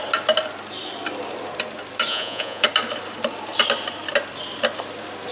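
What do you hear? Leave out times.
Metal cutlery clinking and tapping against a glass jar, with scattered light handling clicks, as a silver-plated spoon is set into the salt-water electrolysis jar and clipped in place.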